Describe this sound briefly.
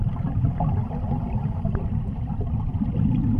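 Scuba breathing heard underwater.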